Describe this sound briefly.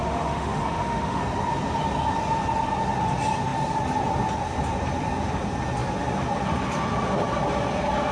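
Kawasaki C151 metro train running along the line, heard from inside the car.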